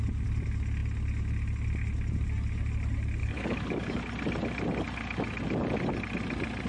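Motorboat engine running with a steady deep hum. About three and a half seconds in, the sound changes abruptly to a harsher, choppier noise.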